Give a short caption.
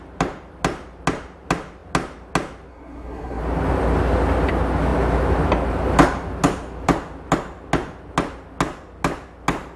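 Hammer blows on the steel U-joint yoke of a bush hog driveshaft: a few scattered strikes.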